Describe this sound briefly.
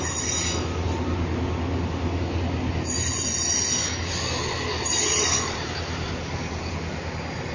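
Wheels of a slow-moving Chiltern Railways diesel train squealing on the curving station track in three high bursts, over a steady low diesel engine hum.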